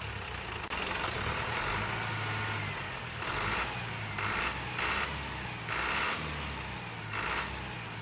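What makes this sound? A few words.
tractor engine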